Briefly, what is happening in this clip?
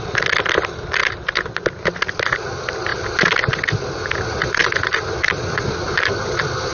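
Bicycle and its wire front basket rattling and clicking as it rolls over a rough street crusted with dried flood mud, with handling noise on the handheld microphone.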